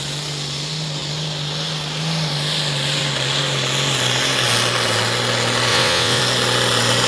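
Pro farm pulling tractor's turbocharged diesel engine running flat out while it drags a weight-transfer sled, a steady loud engine note with a high hiss over it. It gets louder about two and a half seconds in, and its pitch sags a little near the middle as the sled loads it down.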